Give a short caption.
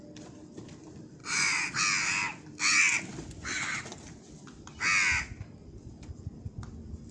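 Crows cawing over and over in harsh clusters of calls.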